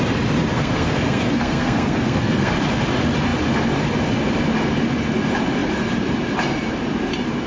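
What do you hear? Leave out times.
Freight train of covered goods wagons rolling past at speed.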